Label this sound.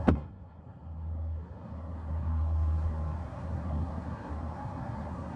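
firework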